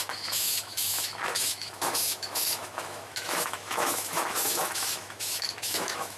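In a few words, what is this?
spray can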